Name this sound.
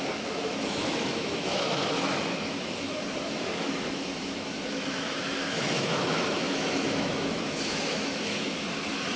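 machinery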